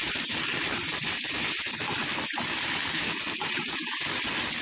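Hot oil sizzling in a frying pan as boiled rice pasta is stirred through onion-garlic masala with a wooden spatula; a steady hiss.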